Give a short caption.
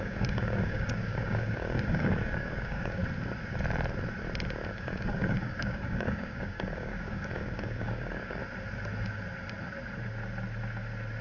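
A 4x4's engine running steadily at low speed while driving over a loose stone track, with scattered clicks and knocks through it.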